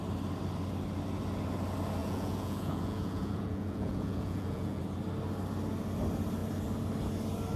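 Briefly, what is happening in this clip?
Hydraulic excavator's diesel engine running steadily under working load as the arm and bucket dig mud, heard from inside the cab, with a few faint knocks.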